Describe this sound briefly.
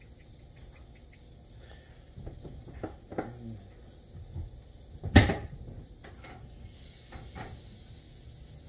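Salt and pepper shakers being shaken over a bowl of buttered green beans, with faint rapid ticking.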